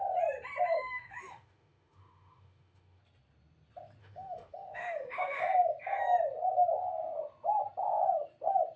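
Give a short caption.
Several spotted doves cooing over one another in long runs of quick, rolling coos.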